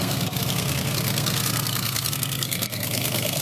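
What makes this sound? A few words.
car engine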